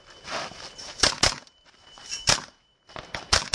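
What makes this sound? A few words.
gunfire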